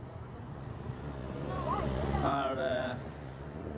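Road traffic, with a car passing close by so that the rumble swells about halfway through and then eases.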